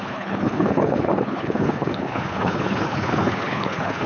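A car engine running at low revs, with wind rumbling on the microphone.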